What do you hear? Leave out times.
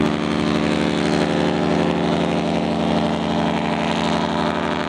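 Horn of the cruise ship Independence of the Seas sounding two long, steady blasts, the sail-away signal as she leaves port.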